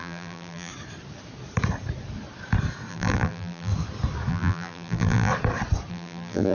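Pencils being handled on a drawing desk: a handful of sharp clicks and taps in small clusters, over faint pencil scratching on paper.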